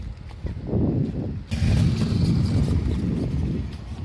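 A motorcycle running close by as it rides off along a dirt track, mixed with a rumbling noise.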